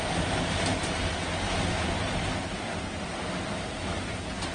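Heavy downpour: rain pouring in a steady, even rush.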